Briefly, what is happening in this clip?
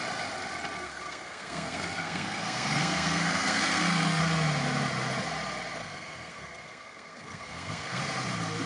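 Willys jeep engine running under load as the jeep drives up a sandy slope.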